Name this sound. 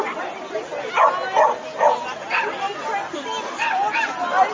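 dog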